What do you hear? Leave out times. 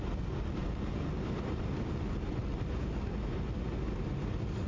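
Cabin noise of an Airbus A320-200 rolling on the runway after landing: a steady low rumble from the engines and the aircraft running along the ground.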